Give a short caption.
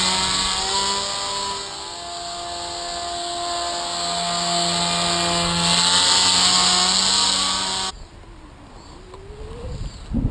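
Electric motor and propeller of an RC paramotor pilot whining in flight, its pitch stepping up and down with the throttle.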